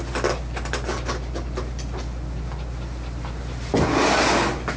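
Grooming tools being handled and set out: a few light clicks and knocks, then a short rustling swish about four seconds in, over a steady low hum.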